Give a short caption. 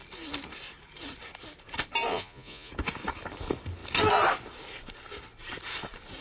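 A man's grunts and hard breaths amid irregular thuds and scrapes of earth and debris on a grave mound.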